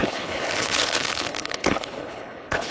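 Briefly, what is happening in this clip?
Consumer aerial fireworks bursting.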